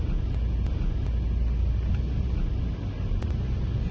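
A steady low rumble with a few faint high ticks over it.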